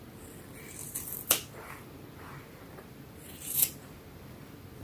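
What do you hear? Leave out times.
Scissors snipping through the ends of hair.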